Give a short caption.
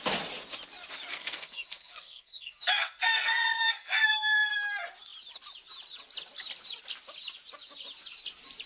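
A flock of chickens let out of the coop.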